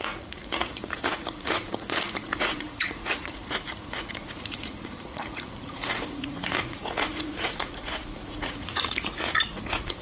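Close-up crunchy chewing of raw red bell pepper: a bite, then many crisp, irregular crunches as it is chewed.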